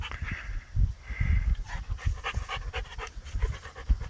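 Golden retriever panting quickly, about four breaths a second, out of breath from rough play with a smaller dog.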